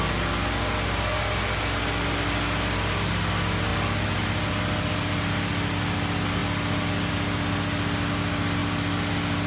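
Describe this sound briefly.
Vacuum truck running steadily, its engine and vacuum pump pulling through the suction hose laid into a grease trap, with a constant engine tone over a steady rush.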